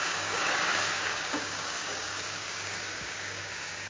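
Cold milk hitting hot melted sugar caramel in a pan, sizzling and hissing as it foams and boils up. The hiss is loudest about a second in and slowly eases off.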